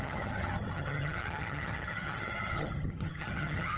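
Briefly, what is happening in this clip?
Traxxas Summit RC truck's electric motor and drivetrain whining as it drives on asphalt, the pitch rising and falling with the throttle, over tyre rumble and scattered clicks.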